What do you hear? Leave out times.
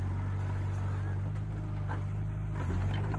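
Heavy diesel engine of earthmoving machinery running steadily.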